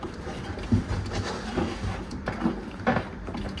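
Handling noises from a white plastic thermostatic actuator being unscrewed by hand from an underfloor-heating manifold valve: a few short, soft knocks and clicks spread across the seconds, the clearest about a second in and near the end.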